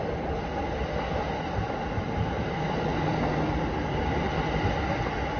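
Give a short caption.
Cars of the E26 series Cassiopeia sleeper train rolling past along a station platform.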